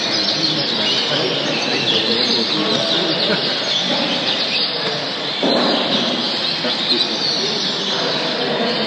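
Many caged show canaries chirping and twittering at once, a dense, steady chorus of short high calls, over a low murmur of voices.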